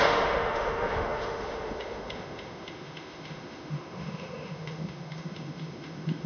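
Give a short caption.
Two shotgun shots in quick succession.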